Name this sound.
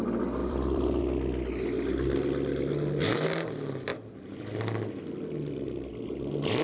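car engine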